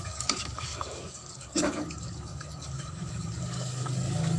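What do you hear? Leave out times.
Chicken curry in coconut milk simmering in a stainless steel pot, bubbling with scattered small pops, over a low steady hum.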